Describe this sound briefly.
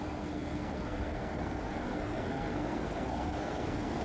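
Street traffic.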